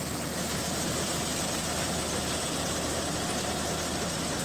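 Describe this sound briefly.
Combine harvester running steadily while its header reel and auger cut and feed rice straw.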